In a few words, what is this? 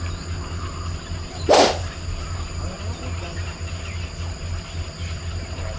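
slingshot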